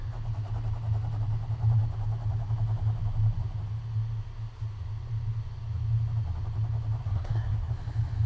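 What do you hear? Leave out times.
Pencil shading on sketchbook paper.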